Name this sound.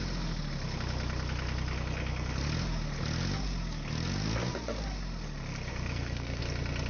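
toy tractor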